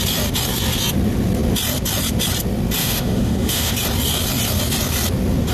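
Palmgren 6-inch variable-speed bench buffer running at about 3600 rpm with a steady hum. A piece of wood pressed against the spinning cotton buffing wheel makes a hissing rasp that breaks off and returns several times as the wood is eased off and pressed back, scraping off hardened, caked-up polishing compound.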